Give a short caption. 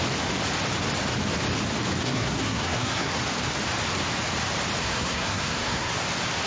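Steady rain.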